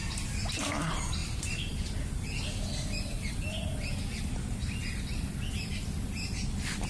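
Small birds chirping with short, scattered calls over a steady low background rumble, with a brief soft noise about half a second in.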